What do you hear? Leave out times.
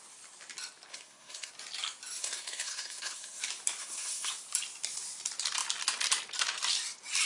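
Dry hot-bluing salts (sodium hydroxide and potassium nitrate) being poured into a steel bluing tank and spread along it by a gloved hand.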